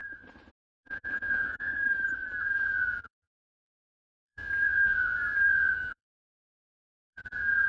The white-winged chough (Corcorax melanorhamphos)
I just LOVE these birds and their amazing sounds. I often walk in the bush around here and come across groups of them. Despite my many experiences with these beautiful creatures this is the first time that I have actively gone out to capture their sound. I hope this is one of many recordings to come. It can only get better.
Recorded with an MS stereo set up using a sennheiser 416 paired with a MKH 30.
australia, australian-bird, birds, birdsong, chough, field-recording, forest, nature, white-winged-chough